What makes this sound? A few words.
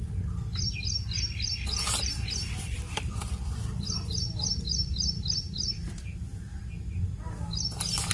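bird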